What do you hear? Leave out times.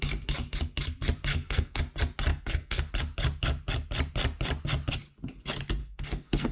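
A Mora knife blade scraping the outer bark off a sheet of birch bark in rapid, evenly repeated strokes.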